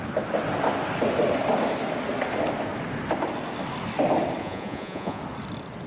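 Wind on the microphone and lapping water, with irregular short knocks and rattles, the sharpest one about four seconds in.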